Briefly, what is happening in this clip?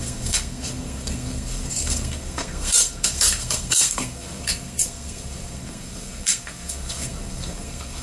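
Cutlery and hands clinking now and then against plates, a bucket and food containers during a meal, scattered single clicks with a few quick clusters, over a steady low hum.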